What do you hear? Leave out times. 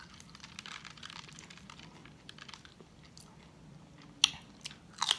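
Close-miked chewing and biting of crunchy food, with irregular crisp crunches and mouth sounds.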